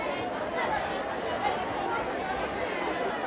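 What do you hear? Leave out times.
Crowd chatter: many voices talking and calling out at once, overlapping so that no single voice stands out.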